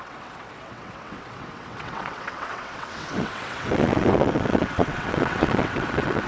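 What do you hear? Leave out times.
Wind rushing over a microphone mounted on the outside of a moving car, mixed with tyre and road noise.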